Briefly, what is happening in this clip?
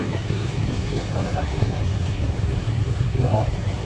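Outdoor market ambience.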